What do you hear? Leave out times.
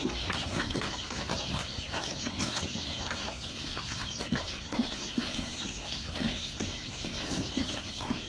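Coonhound puppies eating together from a metal bowl: a steady run of rapid lapping and chewing clicks.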